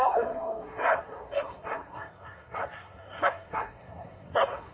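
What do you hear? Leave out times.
Free-ranging street dogs barking in a territorial clash between two groups of dogs.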